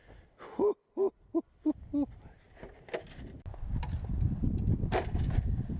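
A man's voice in five short, quick pitched syllables, then rustling and crunching handling noise with a few light clicks as a shot-up sheet-metal box is picked up and handled.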